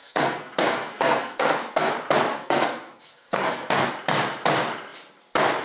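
A mallet tapping on a thick fibreglass fuselage mold, about three sharp blows a second in runs with brief pauses, each ringing out briefly. The light knocking is meant to pop the laid-up fuselage part loose from the mold.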